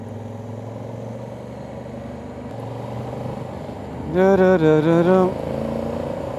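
Honda Africa Twin motorcycle's parallel-twin engine running steadily under way, a low continuous drone. About four and a half seconds in, a voice sounds briefly for around a second over it.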